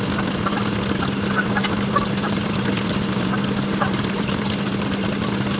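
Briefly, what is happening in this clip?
A fishing kayak's trolling motor runs steadily with a low hum as the kayak moves along.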